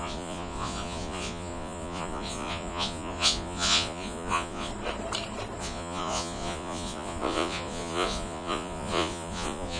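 Close-up eating sounds of two people eating rice and chicken curry by hand: wet chewing, lip smacks and fingers working food on metal plates, heard as a string of irregular short clicks. The sharpest clicks come a little before and at about three and a half seconds in.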